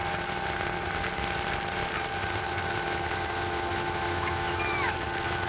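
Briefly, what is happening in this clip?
Speedboat's outboard motor running steadily at planing speed while towing a water skier, over the rush of water along the hull and wind. The engine note holds one even pitch throughout.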